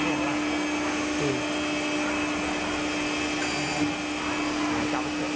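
CNC wood router running steadily while its spindle and boring head work a wood panel: an even machine drone with a constant whine.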